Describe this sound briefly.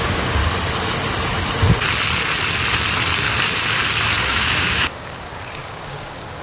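Chicken thighs and vegetables sizzling in a skillet over a campfire.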